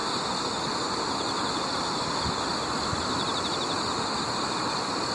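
Steady rushing of flowing river water, with a continuous fine high-pitched trill above it.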